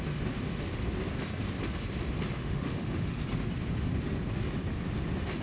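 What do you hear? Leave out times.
Freight train of tank cars and boxcars rolling past close by.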